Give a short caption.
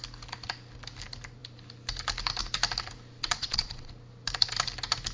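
Fast touch-typing on a low-profile backlit computer keyboard.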